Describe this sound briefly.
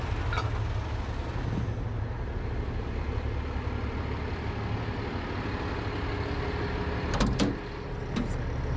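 Truck engine idling steadily, with a series of sharp metal clanks and knocks as steel wheel-lift fork adapters are handled in their rack.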